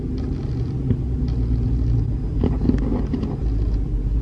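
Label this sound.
car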